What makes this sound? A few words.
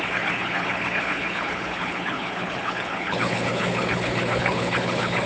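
band sawmill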